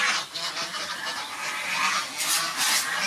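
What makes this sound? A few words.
poultry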